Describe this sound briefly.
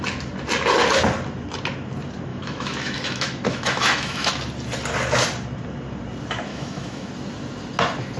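Foil wrapper of a cream cheese block being peeled and crinkled as the cheese is pressed out into a stainless steel mixing bowl, in irregular rustles over a steady low hum.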